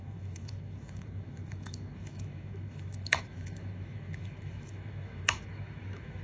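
Light scattered clicks and taps as a soft brush scrubs a tortoise's shell in a shallow basin of water, two of them sharper about three and a half and five and a half seconds in, over a steady low hum.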